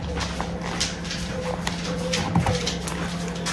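Paper rustling and light knocks as a thick paper telephone directory is handled and its thin pages are leafed through, over a steady low hum.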